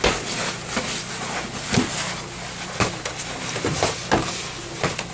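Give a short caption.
A run of about ten irregular, sharp thumps and slaps: boxing-glove punches landing on a body, some close together in pairs.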